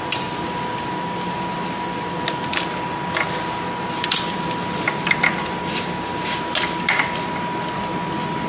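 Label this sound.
wiring harness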